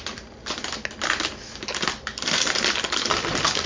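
Crinkling and crackling of a motherboard's anti-static plastic bag as it is opened and handled: rapid crackles, sparse at first and dense over the last half.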